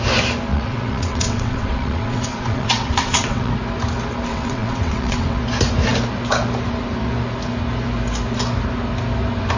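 A dog crunching raw celery sticks, chewing and biting in irregular crisp crunches and snaps, a few louder ones around three seconds and six seconds in.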